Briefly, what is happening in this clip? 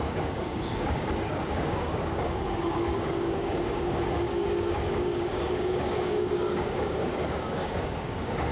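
JR East E231 series commuter train, running on its original unrenewed VVVF inverter, pulling out and gathering speed past the platform, with steady wheel rumble and rail-joint clatter.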